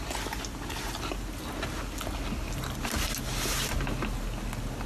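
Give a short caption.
A person chewing a mouthful of crispy chicken sandwich.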